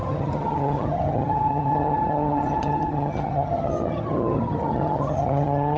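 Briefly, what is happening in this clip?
Police car siren wailing in a slow cycle.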